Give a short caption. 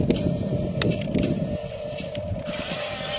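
Huina radio-controlled toy bulldozer driving on its tracks: the small electric drive motors and gearboxes whine steadily while the tracks grind and crunch through loose sand.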